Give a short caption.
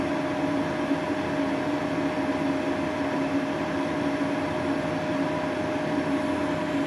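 Electrolux bagless cyclonic canister vacuum cleaner running steadily, sucking wasps in through its hose: an even rushing motor whine with one clear steady tone, unchanged throughout.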